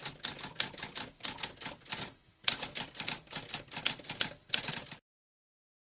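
Typewriter typing: a fast run of key strikes with a short pause about halfway through. It stops suddenly a little after five seconds.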